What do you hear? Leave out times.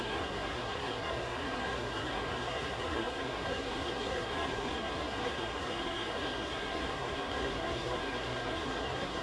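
EMD SD60E diesel locomotive's 16-cylinder two-stroke engine idling close by with a steady whine and low rumble.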